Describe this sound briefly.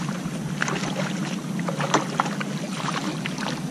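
Lake water sloshing against a bass boat's hull over a steady low hum.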